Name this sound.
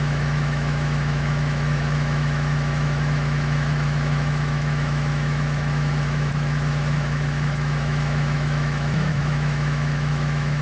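engine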